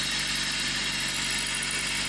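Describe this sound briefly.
Bridgeport milling machine running steadily while milling the flat sides of a square on a part.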